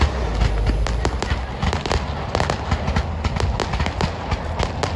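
Campfire crackling and popping: sharp, irregular pops several times a second over a low rumble as the fire burns.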